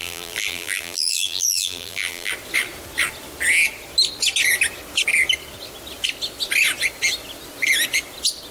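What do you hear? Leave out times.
Bird-of-paradise (cendrawasih) calling.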